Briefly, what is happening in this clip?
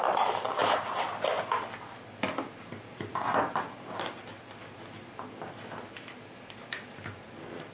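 Cardboard ammunition box being handled as plastic cartridge trays are slid out and set down on a table, with rustling and a run of plastic-and-brass clicks and rattles.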